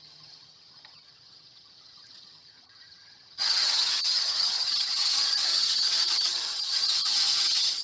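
Garden hose spray nozzle spraying water onto worm-bin bedding: a steady hiss that starts suddenly about three seconds in and cuts off abruptly about four and a half seconds later.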